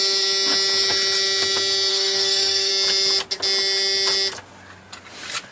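Steady electrical buzz in a Ford Super Duty pickup's cab, one pitched tone with many overtones. It breaks briefly with a couple of clicks just before three and a half seconds in, comes back, then cuts off abruptly about four and a half seconds in.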